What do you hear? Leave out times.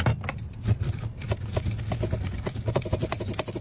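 Scattered light taps and clicks of a silicone pastry brush and batter bowl against an electric crepe pan.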